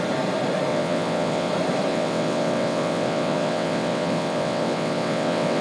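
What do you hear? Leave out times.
Bench-mounted gas glassworking torch burning with a steady, unchanging rush of flame while glass tubing is heated to blow Christmas-ornament spheres.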